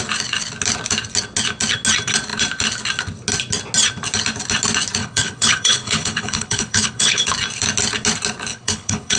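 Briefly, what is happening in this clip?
A spoon stirring sauce in a small ceramic bowl: quick, continuous clinks and scrapes against the bowl's sides.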